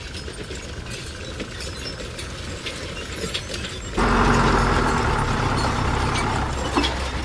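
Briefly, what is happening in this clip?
Huina remote-control toy excavator running, its electric motors and gears whirring under a rapid, irregular clatter of clicks from the tracks and gearing as it moves.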